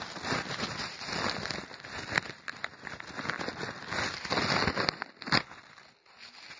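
Crackling and crinkling of a taped package being handled and picked open, with many sharp irregular clicks and one louder crack about five and a half seconds in, then quieter.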